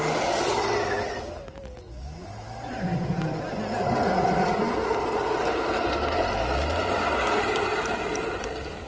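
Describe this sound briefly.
Classic Mini's A-series engine revved hard as the car is driven around in a display on wet tarmac. There are two long loud bursts with the revs rising and falling, and a short lull between them.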